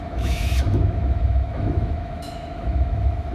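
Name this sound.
cordless drill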